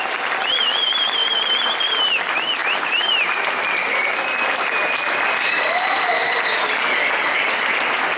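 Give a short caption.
Audience applauding steadily after a dance.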